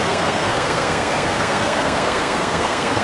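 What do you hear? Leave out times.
Steady rushing of river water flowing over rocks, an even hiss-like noise that stays constant throughout.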